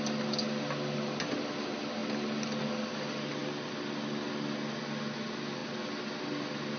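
A ratchet on a swivel extension working the last 10 mm intake manifold bolt, giving a few light metallic clicks over a steady mechanical hum.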